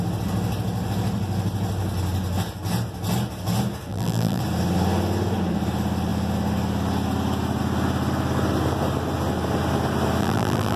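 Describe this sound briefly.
1978 Suburban engine with open (uncapped) exhaust headers, cold-started.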